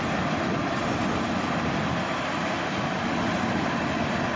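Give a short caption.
Maxxi Bimo 102 combine harvester running while harvesting rice: a loud, steady drone of engine and threshing machinery with several held tones.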